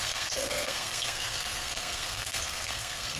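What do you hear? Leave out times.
Freshly added sliced ginger sizzling in hot mustard oil in a karahi, a steady hiss with scattered small pops and crackles.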